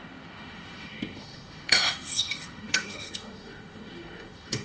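Fork clinking and scraping against a plate a few times, with the loudest cluster of clinks about two seconds in.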